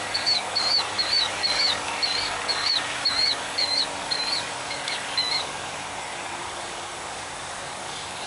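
A bird calling a fast series of short, wavering high notes, about two or three a second, stopping about five and a half seconds in. A faint, steady low engine hum lies beneath.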